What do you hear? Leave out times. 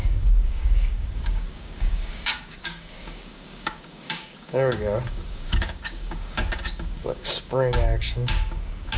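Handling noise from a spring-loaded latch being fitted by hand to an outboard motor's top cowl.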